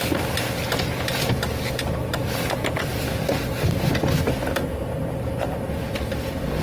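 Toyota RAV4 heard from inside the cabin while driving: a steady low engine and road hum, with scattered light clicks and rattles throughout.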